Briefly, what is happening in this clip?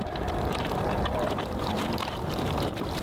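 Wind buffeting the microphone, a steady rushing noise with a low rumble, with many small clicks and knocks scattered through it.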